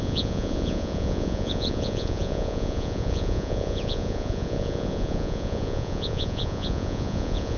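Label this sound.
songbird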